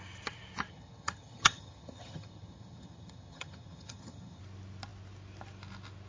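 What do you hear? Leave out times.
Needle-nose pliers clicking and scraping against a wheel rim while working a clip-on wheel weight loose, over a faint low hum.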